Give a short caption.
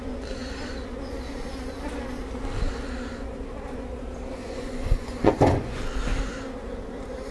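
Honeybees buzzing in a steady hum over an open hive, with occasional knocks and scrapes as hive frames are pried and handled with a hive tool.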